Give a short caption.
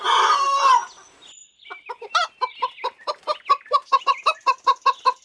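Chickens clucking: fast runs of short clucks.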